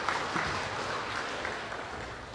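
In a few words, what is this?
applause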